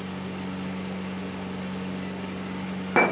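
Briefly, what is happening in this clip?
Steady low machine hum.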